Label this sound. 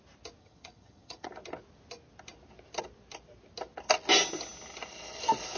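cuckoo clock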